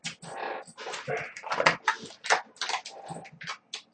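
Wet chewing and smacking of a mouthful of cold noodles, in a quick irregular run of short mouth sounds that stops shortly before the end.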